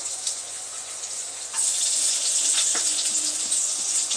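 Hot vegetable oil and butter sizzling in a pan. About two seconds in, chopped garlic goes into the fat and the sizzle jumps louder and holds steady, with light scrapes of a wooden spatula.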